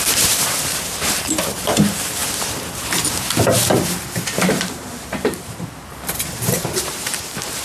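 A person walking in boots across an outdoor yard: irregular footsteps, loudest a little past the middle.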